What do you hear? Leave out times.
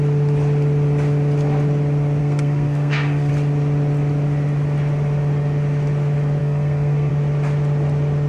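Veneer dryer machinery running with a loud, steady low hum and steady overtones.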